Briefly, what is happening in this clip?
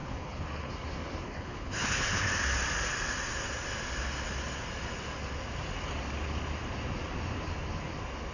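FS E464 electric locomotive pulling a regional train away from a station.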